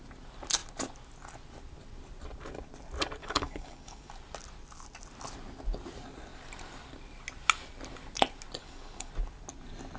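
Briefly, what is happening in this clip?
A person chewing and biting French fries, with soft, irregular mouth clicks and crunches.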